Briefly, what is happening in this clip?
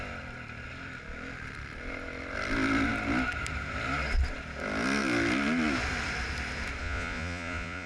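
2015 Honda CRF450R's single-cylinder four-stroke engine on a motocross track, heard from a helmet-mounted camera. The revs climb and fall in repeated bursts of throttle, with quieter stretches between them and low thuds underneath.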